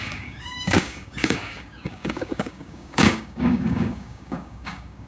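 Plastic VHS clamshell case being handled and snapped shut: a brief squeak, then a few sharp plastic clicks and knocks, about half a second in, again half a second later, and the loudest a little over two and a half seconds in.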